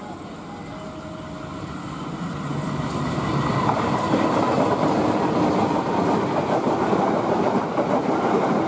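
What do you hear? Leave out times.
KAI diesel locomotive and a long train of economy passenger coaches passing straight through at speed.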